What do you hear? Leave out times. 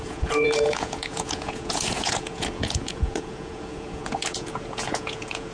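Light, irregular clicks and crinkling of small items being handled on a desk, with a faint steady hum underneath.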